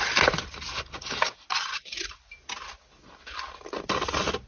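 White paper wrapping rustling and crinkling as it is unfolded and peeled apart by hand, in short, broken-up bursts. A single sharp tap about half a second in.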